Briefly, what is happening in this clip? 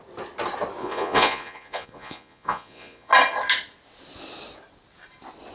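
Dishwasher racks being pulled out on their rollers, with the wire racks rattling and the clean dishes, glasses and cutlery in them clinking.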